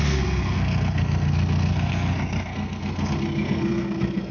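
VW Golf IV's 1.9 TDI (ALH) four-cylinder turbodiesel, fitted with a 96 kW-version turbo and Sprint 764 injectors, idling just after starting. The revs settle from the start-up flare into a steady idle, and a faint steady whine joins about three seconds in.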